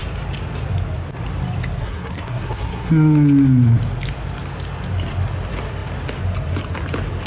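A man biting into and chewing a piece of grilled chicken, with faint scattered chewing clicks over a low steady background. About three seconds in, a short voiced 'mm' with falling pitch.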